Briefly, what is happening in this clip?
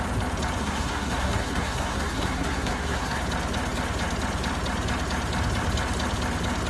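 Old Volvo wheel loader's diesel engine idling steadily.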